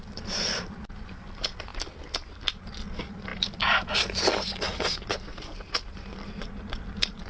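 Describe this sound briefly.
Braised pork knuckle being torn apart by hand and chewed: wet tearing of skin and meat from the bone.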